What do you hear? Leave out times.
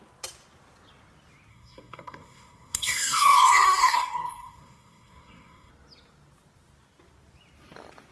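Hard drive forced onto nail spikes by a hydraulic bottle-jack press.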